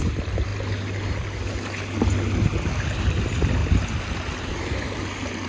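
Shallow stony stream running, with a low rumble of wind on the microphone and occasional soft thuds of a walking horse's hooves on grass.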